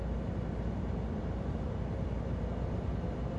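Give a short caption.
Vehicle engine and road noise while driving on the highway, a steady deep drone.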